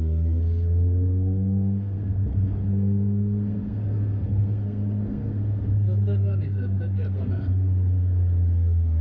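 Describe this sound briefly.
Toyota Vios race car's engine heard from inside the cabin. It revs up and down.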